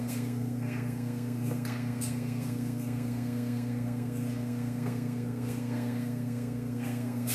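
Steady low electrical hum at an unchanging level, with scattered faint clicks and ticks, while thick cake batter is poured from a glass bowl into a Bundt pan.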